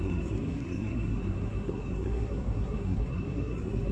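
Steady low background hum with a thin, constant high whine above it, like a running fan or appliance; no distinct sound of the bacon being wrapped stands out.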